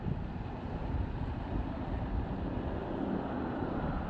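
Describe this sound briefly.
Road traffic noise on a busy road.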